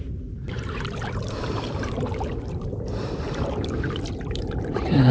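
Water trickling and splashing beside a small boat. About five seconds in, a short grunt-like voice sound.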